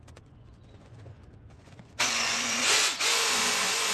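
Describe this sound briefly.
Angle grinder running and grinding into a wooden slab: a steady motor whine under a loud grinding rasp.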